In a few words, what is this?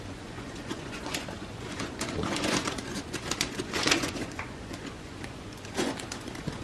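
packaging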